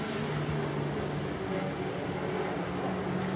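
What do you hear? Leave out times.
Car engines running: a steady hum that shifts up and down in pitch a few times.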